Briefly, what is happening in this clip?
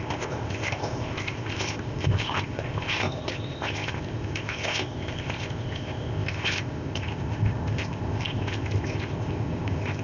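Liquid leaf compost being stirred with a stick in a bucket: irregular sloshing, splashing and dripping.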